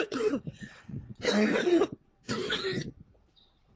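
A woman coughing and clearing her throat in three harsh bursts, a sign of the sore throat she has just complained of.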